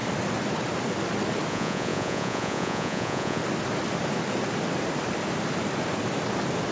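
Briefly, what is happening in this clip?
Small waterfall and mountain stream running over rocks: a steady, even rushing of water.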